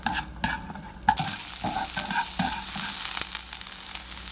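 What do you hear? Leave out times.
Julienned carrots and minced garlic stir-frying in oil in a nonstick frying pan: sizzling, with a wooden utensil clicking and scraping against the pan.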